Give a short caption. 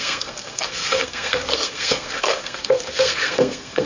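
Hands kneading a sticky flour-and-water dumpling dough against the sides of a plastic tub, with water worked in bit by bit. Faint, irregular short scraping and rustling noises.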